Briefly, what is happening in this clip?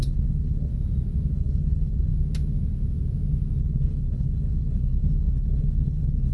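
A steady low rumble or hum, with a few faint sharp clicks.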